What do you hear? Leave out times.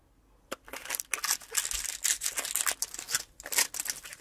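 A foil-wrapped pack of 2021 Topps Series 1 baseball cards being torn open by hand.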